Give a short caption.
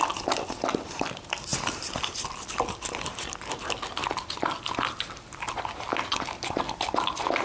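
A dog eating stir-fried meat, close to the microphone.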